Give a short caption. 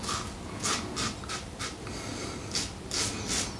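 Alpha Shaving Works Outlaw Evolution stainless steel double-edge safety razor scraping through lathered stubble on the upper lip and chin.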